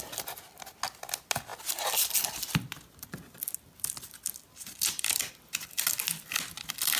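Tape and cling film being peeled and crinkled off a mosaic board: irregular crackling and tearing, loudest near the end.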